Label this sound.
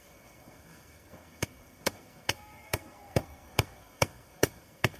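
knocking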